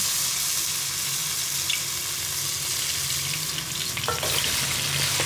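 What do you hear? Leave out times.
Ginger-garlic paste sizzling steadily as it fries in hot cooking oil in a steel karahi, stirred with a spoon, with a couple of light clicks against the pan.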